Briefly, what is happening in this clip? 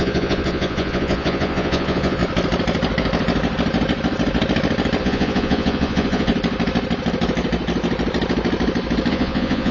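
VT 85 2R 85cc inline twin-cylinder four-stroke petrol model aircraft engine running at a fairly steady speed on a test stand, turning its propeller.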